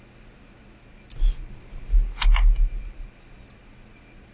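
A few faint clicks of a computer mouse and keyboard, about four of them spaced out, starting about one and a half seconds in.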